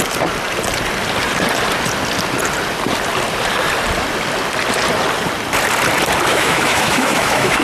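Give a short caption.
Sea water washing against the shore.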